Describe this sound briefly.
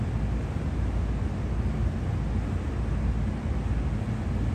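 Steady low roar of city background noise, even throughout with no distinct events.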